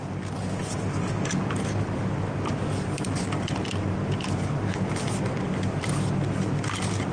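Screwdriver turning the green ground terminal screw on a GFCI outlet to tighten the bare ground wire, giving scattered faint clicks and scrapes of metal on metal, over a steady low hum.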